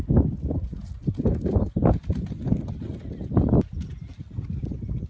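A pony's hoofbeats on a soft all-weather arena surface as it moves around the ring: a run of irregular, dull thuds.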